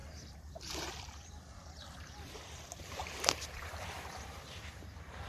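Calm sea water lapping gently at the shore, with a steady low rumble of wind on the microphone. A single sharp click about three seconds in.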